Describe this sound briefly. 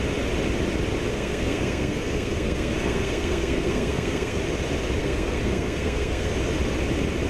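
Steady, unbroken noise of a helicopter in flight, picked up by a camera mounted on the outside of its fuselage.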